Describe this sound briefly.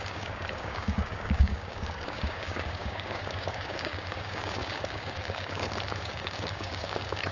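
Coated fish piece deep-frying in hot oil in a large iron karahi.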